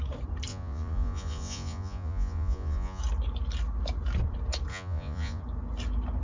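Close-up chewing of a fried chicken strip, with irregular small mouth clicks and smacks, one a little louder about four seconds in, over a steady low hum.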